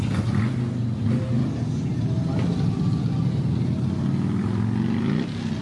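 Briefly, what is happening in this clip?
Street traffic: motor vehicle engines running with a steady low rumble.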